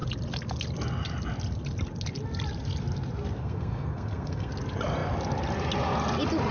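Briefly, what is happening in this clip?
Water poured from a glass bottle over bare legs and feet, trickling and dripping onto sandy ground.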